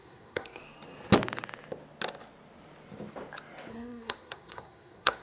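Small screwdriver driving screws into a plastic transformer housing: scattered clicks and scrapes of metal on plastic, with one louder rattling knock about a second in.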